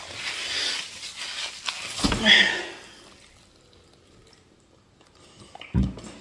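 Sniffling and paper-tissue rustling as a nose is wiped, loudest about two seconds in. Then it goes quiet while juice is drunk from a plastic cup, with a short soft knock about five and a half seconds in.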